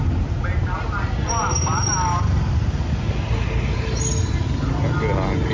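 Motorbike and car traffic passing close on a narrow street: a steady low engine rumble, with people's voices in the street around it.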